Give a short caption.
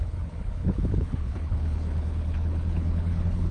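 Four-wheel drive's engine and road noise: a steady low drone.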